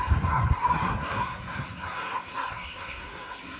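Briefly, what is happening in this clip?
King penguin colony calling.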